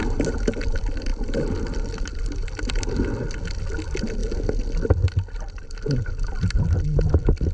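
Underwater sound heard by a camera held below the surface: a dense rush of water, gurgling and bubbling, with scattered sharp clicks and a run of low knocks from about four and a half seconds in as the speared fish and gear are handled.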